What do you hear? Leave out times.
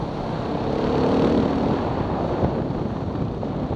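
Motorcycle engine riding along a gravel track, its pitch climbing in steps and dropping again several times as it accelerates and shifts gears, over a steady rush of wind and tyre noise.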